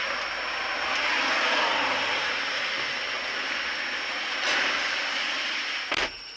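Steady traffic and engine noise picked up by a car dashcam, with a light click about four and a half seconds in and a single sharp bang about six seconds in, after which the noise is much quieter.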